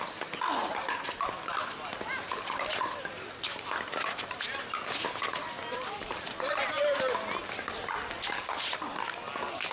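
Pickleball paddles hitting the hollow plastic ball in a rally, a run of sharp pops at an uneven pace, mixed with more paddle pops from other courts.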